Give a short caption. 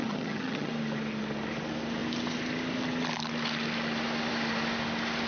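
Snowmobile engine pulling away.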